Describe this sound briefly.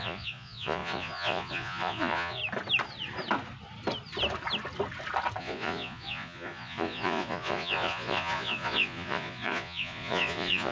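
Chickens clucking, with many short, high, downward-sliding peeps repeating through most of the stretch.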